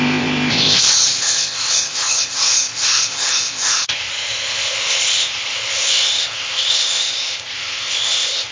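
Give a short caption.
Handheld electric angle grinder with an abrasive disc grinding a steel knife blade: the motor runs with a steady hum while the disc grates against the metal.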